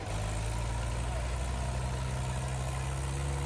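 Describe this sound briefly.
Tractor diesel engine running.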